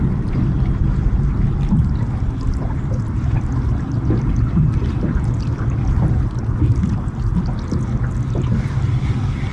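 Wind rumbling on the microphone over small waves lapping and slapping against the hull of a small fishing boat.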